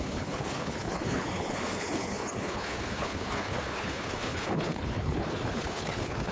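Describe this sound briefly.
Steady wind noise buffeting the microphone over the noise of a passing road vehicle.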